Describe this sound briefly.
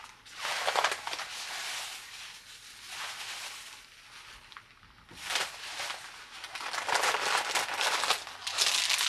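Plastic packaging crinkling in irregular bursts as a bag is handled.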